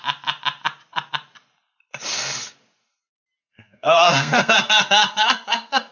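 Men laughing in quick rhythmic pulses that die away about one and a half seconds in, a short breathy burst about two seconds in, then a pause and a second bout of laughter from about four seconds in.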